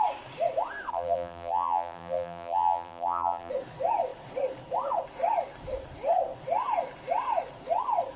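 The vertical plotter's motors whine as the laser head traces the engraving pattern. The pitch rises and falls with each short move, about two moves a second, and some moves climb higher than others.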